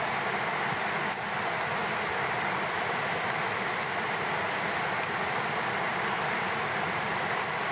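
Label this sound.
ambient noise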